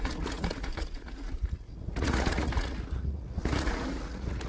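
Mountain bike rattling down a rough, rocky trail: a rapid clatter of knocks from tyres, chain and frame on rock and roots, then two louder rushes of noise from about two seconds in.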